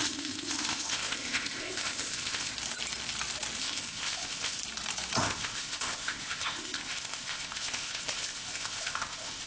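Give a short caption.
Fried rice sizzling and crackling steadily in hot rendered pork lard in a cast-iron skillet.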